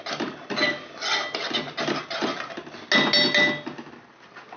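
Metal spoon stirring tomato sauce in a hammered aluminium pot, scraping and knocking against the sides. A loud cluster of ringing metallic clinks comes about three seconds in, and the stirring goes quiet for a moment before a few more knocks near the end.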